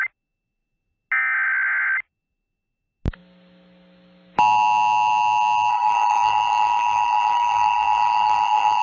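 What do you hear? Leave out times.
Emergency Alert System header.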